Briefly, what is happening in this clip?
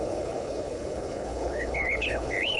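Outdoor nature ambience.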